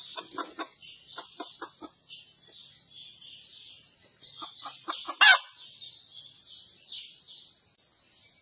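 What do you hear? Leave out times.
Red junglefowl clucking in quick runs of short calls.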